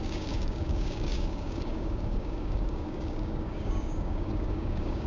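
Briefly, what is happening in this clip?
Storm wind and rain noise from a storm-chase vehicle facing a tornado: a dense low rumble with rain pattering over it and a faint steady hum.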